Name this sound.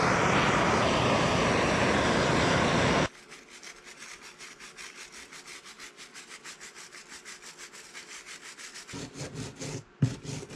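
gas torch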